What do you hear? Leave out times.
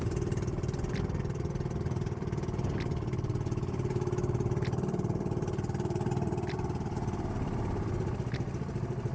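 Engine of a motorized outrigger boat (bangka) running steadily while the boat is under way.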